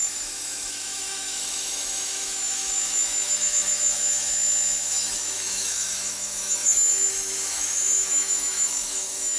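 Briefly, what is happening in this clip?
Align T-Rex 450 Pro electric RC helicopter spooling up.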